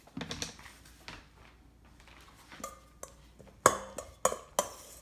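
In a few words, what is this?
mixing bowl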